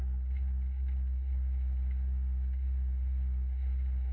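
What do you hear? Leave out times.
Case skid steer loader's diesel engine running steadily with a deep drone.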